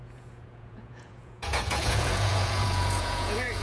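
A car engine with a dead battery, boosted by a portable jump starter clipped to it, starts suddenly about one and a half seconds in and keeps running with a steady low rumble.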